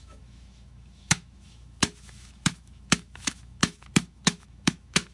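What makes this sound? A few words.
clicking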